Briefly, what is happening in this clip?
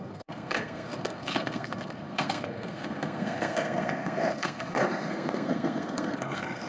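Skateboard rolling on asphalt, with a few sharp clacks of the board and wheels striking the ground.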